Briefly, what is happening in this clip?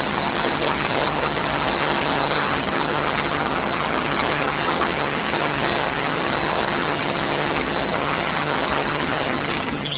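Wind rushing over the microphone and tyre noise on asphalt from a loaded touring bicycle coasting fast down a steep 7% highway descent.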